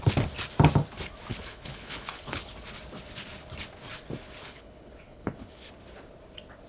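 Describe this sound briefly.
A gloved hand tossing and rubbing shredded cabbage and carrot with chili flakes in a stainless steel bowl.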